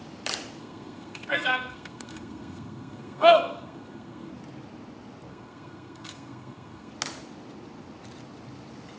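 Honor guard soldiers' drawn-out shouted drill commands, one about one and a half seconds in and a louder one at about three and a half seconds, with sharp clicks from their rifle drill just before the first command and again about seven seconds in.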